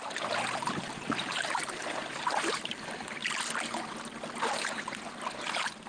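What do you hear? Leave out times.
Shallow water lapping and sloshing at the edge, coming in uneven surges.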